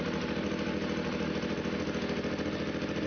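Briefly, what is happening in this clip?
Triumph Daytona 955i's fuel-injected inline three-cylinder engine being started.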